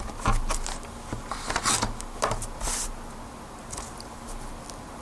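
A long flat clay blade cutting through a polymer clay cane on a paper-covered table: a few light knocks and taps of the blade on the surface with brief paper rustles, about six in the first three seconds, then quieter.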